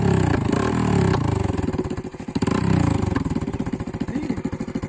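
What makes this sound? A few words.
motorcycle engine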